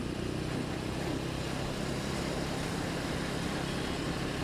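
Motorcycle engine running steadily as the bike cruises along at an even speed, under a constant rush of wind and road noise.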